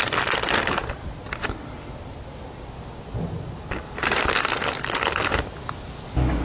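Clear plastic parts bag crinkling as fingers dig through the loose needle roller bearings inside it, in two spells with a quiet pause between, the second starting about halfway through.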